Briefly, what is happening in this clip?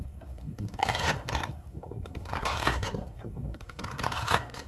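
A kitchen knife chopping celery stalks on a wooden cutting board, in four short runs of quick knocks.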